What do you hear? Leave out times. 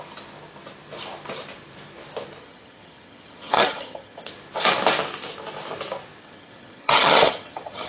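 Kittens pawing at a plastic circular track-ball cat toy: irregular plastic clacks and rattling.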